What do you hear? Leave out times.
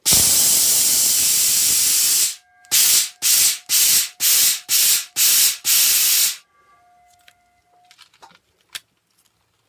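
Homemade glue web shooter spraying.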